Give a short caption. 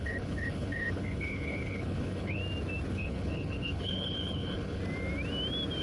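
A person whistling a tune in short stepped notes with a slight waver, over the steady drone of a small propeller plane's engine heard inside the cabin.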